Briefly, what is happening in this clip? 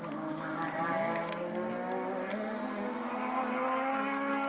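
Several racing car engines at full throttle, their notes rising and dipping in pitch as the cars accelerate and change gear.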